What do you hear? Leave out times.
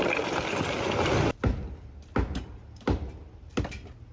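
Broken concrete-block rubble being shoveled and dumped, crashing, scraping and clattering.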